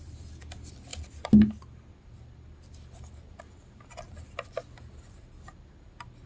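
Handling noise from a small plastic portable radio being turned over in the hand: one sharp thump about a second in, then a few light clicks and taps.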